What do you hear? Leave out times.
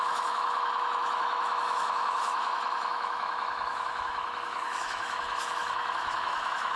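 Radio-controlled scale model Peterbilt logging truck running, a steady truck-like drone with a constant hum underneath and faint scattered clicks.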